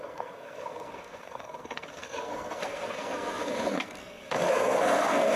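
Skateboard wheels rolling on pavement, getting louder as the skater picks up speed. About four seconds in the tail pops, and half a second later there is a sharp clack of the board hitting the concrete ledge, followed by a loud scraping grind.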